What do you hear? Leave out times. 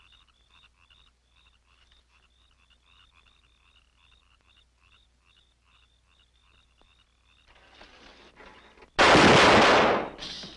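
Night-time chorus of small creatures chirping in a quick, even pulse.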